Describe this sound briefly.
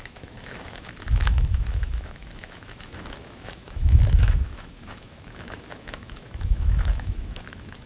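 Plastic Ziploc bag crinkling as it is squeezed and kneaded by hand to mix the slime inside.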